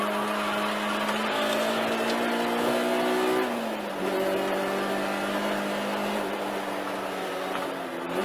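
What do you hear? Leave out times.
Honda track car's engine heard from inside the cabin under hard acceleration, its note climbing steadily.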